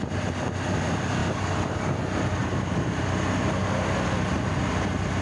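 Steady engine drone with road and wind noise, heard from inside a moving vehicle.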